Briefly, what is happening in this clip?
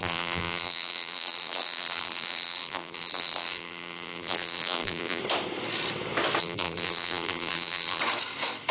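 Wood lathe turning a wooden chair leg, with a hand chisel scraping and chattering against the spinning wood.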